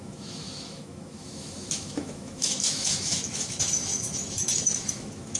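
A cockatoo and a beagle tussling over a plush fox toy on a hardwood floor. The sound is scrabbling and quick sharp clicks, like claws and scuffling on the boards, which grow much busier about halfway in. A brief animal call comes right at the start.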